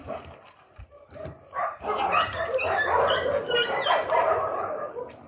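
A large pack of dogs barking together in a dense, overlapping chorus, excited at being fed. It swells up about one and a half seconds in and dies down again near the end.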